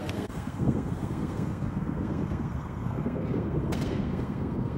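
Metro train at an underground platform behind glass platform screen doors: a steady low rumble of the train and the station, with wind noise on the microphone.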